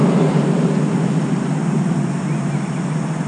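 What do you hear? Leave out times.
Electric RC model biplane flying, its brushless motor and 13x8 propeller giving a steady drone with a faint tone that drifts in pitch as the plane moves about the sky.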